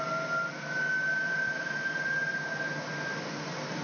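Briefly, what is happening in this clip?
Cleaver-Brooks FLEX boiler burner's combustion-air blower running steadily during the pre-purge at high fire, with no flame lit yet.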